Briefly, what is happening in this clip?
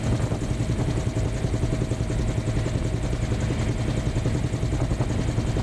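Steady, loud engine and rotor drone of a light aircraft in cruise flight, heard from inside the cabin, with no change in pitch or power.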